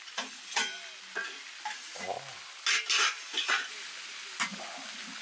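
Stainless steel camping wood stove parts and flue pipe sections being handled: a series of light metallic clinks and knocks, loudest in a cluster about two and a half seconds in, over a steady hiss.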